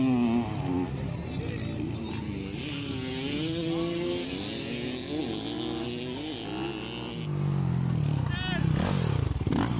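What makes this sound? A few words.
dirt bike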